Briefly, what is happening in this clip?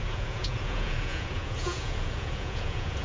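Diesel engine of a Western Star tri-axle dump truck running steadily at low speed, heard from inside the cab as a deep, even rumble, with a few faint clicks.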